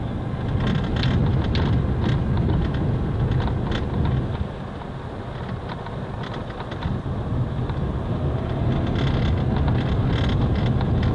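A vehicle driving along a dirt road: a steady low rumble of engine and tyres, with scattered knocks and rattles from the bumpy surface. It eases off briefly a little before the middle, then builds again.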